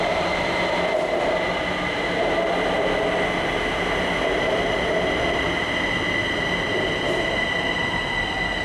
Metropolitan Park Station - In the station platform
In the station platform, Sony ECM-MS907, Sony Hi-MD MZ-RH1
高雄市 (Kaohsiung City), 中華民國, 29 March 2012